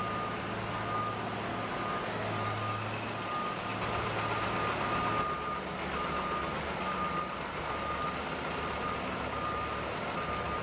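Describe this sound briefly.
A backup alarm beeping steadily in evenly spaced beeps, over the loud steady drone of a Roadtec RX500 cold planer's diesel engine and the noise of the machine milling off the asphalt.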